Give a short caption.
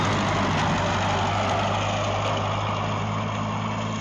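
Small farm tractor's engine running steadily while it pulls a rotary brush-hog cutter.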